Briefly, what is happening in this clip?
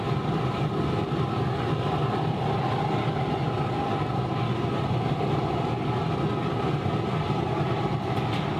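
Waste vegetable oil burner firing into a steel-drum furnace, its fuel driven by forced air from an electric blower. The flame and air make a steady rushing noise, with a constant hum under it.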